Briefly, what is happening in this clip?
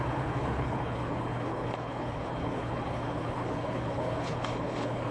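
A steady low hum over a rushing background noise.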